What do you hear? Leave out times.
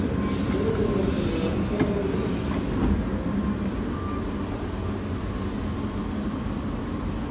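Train noise heard from aboard the West Express Ginga, a converted JR West 117-series electric train: a steady rumble and hum.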